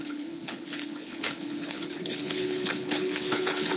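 Footsteps and small scuffs and knocks of several people moving on a dirt-and-stone yard, scattered and irregular, over a faint steady hum.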